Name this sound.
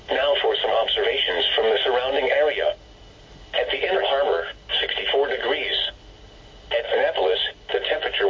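radio broadcast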